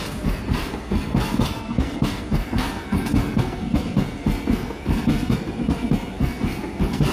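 Sydney Trains Tangara electric train rolling past, its wheels knocking over the points and rail joints in a dense, irregular clickety-clack, several knocks a second.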